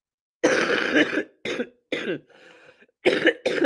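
A person coughing in a fit: one long, harsh cough about half a second in, then four shorter coughs in quick succession.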